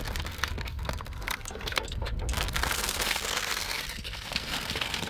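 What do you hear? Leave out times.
Plastic film and packaging crinkling and rustling as an aluminium foil tray of nabeyaki udon is unwrapped, with sharp crackles and light clinks of the thin foil tray.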